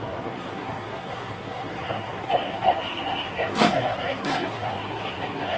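Indistinct voices over the steady low hum of an idling vehicle engine, with two sharp knocks about half a second apart, about three and a half seconds in.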